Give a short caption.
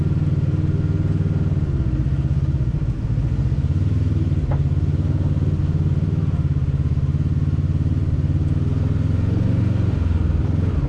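Kawasaki Teryx KRX 1000 side-by-side's parallel-twin engine running under load on a rough trail.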